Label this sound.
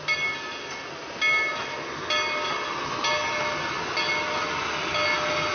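steam whistle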